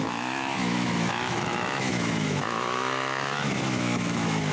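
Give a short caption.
Dirt bike engine running hard through a long wheelie.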